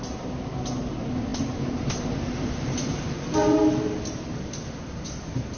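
Diesel locomotive hauling passenger coaches passing at speed: a steady rumble with sharp wheel clacks over the rail joints about every two-thirds of a second. A short horn blast sounds about three and a half seconds in.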